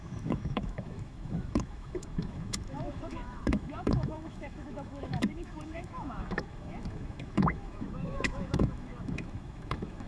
Lusowo, Polska - water against the platform
water splashing in the depressions of a plastic platform, conversations of people spending time at the lake, duck calls. (roland r-07)
województwo wielkopolskie, Polska, 29 August 2020